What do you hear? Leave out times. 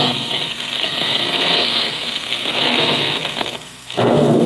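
The big puffing guns of the Quaker cereal plant firing to explode grain into puffed wheat and puffed rice. There are two long bursts of rushing noise.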